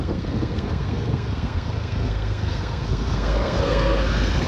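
Engine and road noise of a moving two-wheeler heard from the pillion seat, with a rough low rumble of wind on the microphone that grows louder about two seconds in.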